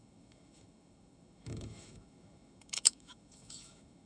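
Handling of a metal Stubby 21 all-in-one vape device: a soft thump just under two seconds in, then two quick sharp metallic clicks about three seconds in.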